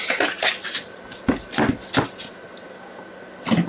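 Paper and card stock being handled and set down on a craft mat: a few light taps and rustles, the loudest near the end.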